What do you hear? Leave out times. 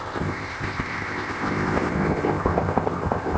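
Motorcycle riding along an unpaved road: engine running under steady wind and road rumble.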